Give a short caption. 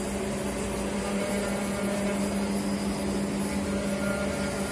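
Five-axis CNC router spindle running steadily while its cutter mills a workpiece.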